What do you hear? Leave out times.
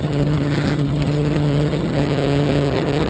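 Onboard sound of a dirt-track sportsman modified's V8 engine at racing speed, its pitch falling and rising with the throttle.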